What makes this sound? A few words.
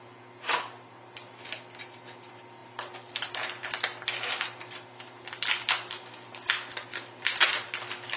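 foil wrapper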